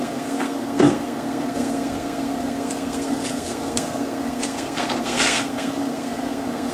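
Workbench handling of a plastic-wrapped knife and a damp leather sheath blank: one sharp knock about half a second in, then soft rustling of plastic wrap and leather near the end, over a steady low hum.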